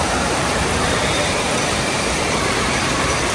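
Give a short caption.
Steady, even rush of falling and splashing water in an indoor water park.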